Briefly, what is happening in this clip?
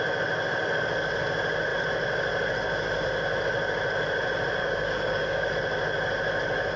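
Cessna 172's piston engine and propeller droning steadily, heard from inside the cockpit.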